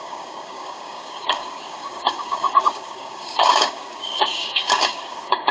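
Northern cardinal feeding on sunflower seeds on a feeder tray: scattered sharp clicks and taps of beak and seed, with a quick run of small ticks and a louder rattle a little past halfway, over a steady hiss.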